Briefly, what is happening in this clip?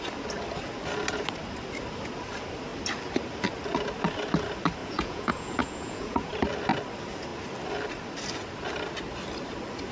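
A hand blade chopping a dry stick on the ground.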